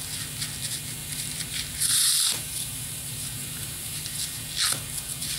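Soapy kitchen sponge torn apart by hand, with a faint crackle of lather throughout. About two seconds in there is one longer rip that grows louder and stops abruptly, and a shorter rip comes near the end.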